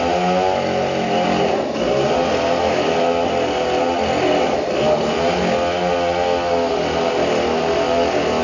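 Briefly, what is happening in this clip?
Bandsaw sawmill running while sawing a large trembesi (rain tree) log.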